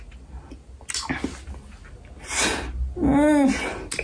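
A woman reacting to extremely sour candy in her mouth. There are a few wet mouth clicks, then a hissing breath, then a short pained whimper that rises and falls in pitch.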